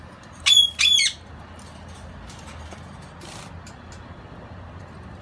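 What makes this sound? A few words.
parrot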